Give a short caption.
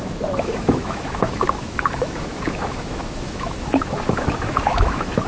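Oars dipping into and pulling through calm water as a small boat is rowed: light splashes and drips with scattered short clicks, in an irregular rhythm.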